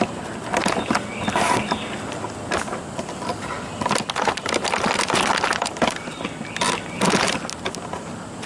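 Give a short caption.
Footsteps scuffing and crunching on a gritty asphalt-shingle roof scattered with dry pine needles: an irregular run of scrapes and crunches.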